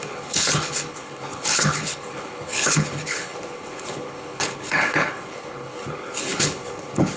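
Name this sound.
knife chopping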